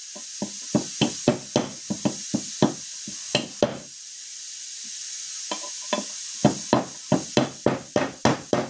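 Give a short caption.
A plastic mallet tapping a small socket to drive the gear-shift shaft oil seal into the aluminium crankcase half of a 1991 Honda CR250R two-stroke engine.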